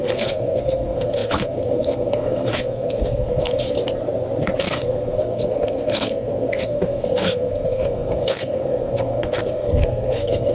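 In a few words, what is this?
slime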